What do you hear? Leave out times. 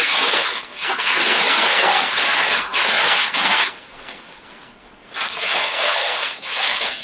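Wrapping rustling and crinkling in irregular bursts as baby clothes are pulled out and unfolded.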